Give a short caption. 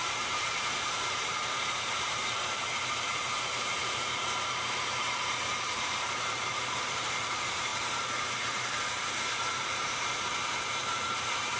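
Vertical bandsaw running with a steady whine, its blade cutting small black Delrin parts free from their carrier strip.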